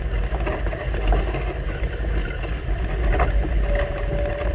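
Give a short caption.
Rush and splash of water along the hulls of a Hobie Tiger catamaran sailing at speed, with wind buffeting the camera microphone as a heavy low rumble. The noise swells and eases, and a faint hum comes and goes.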